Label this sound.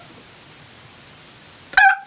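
animal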